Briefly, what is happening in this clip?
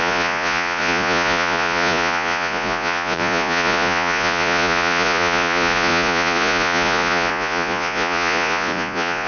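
Firecrackers and ground-level fireworks going off in a dense, unbroken crackle of rapid bangs, very loud throughout.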